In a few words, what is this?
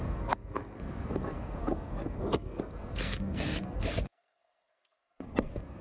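drill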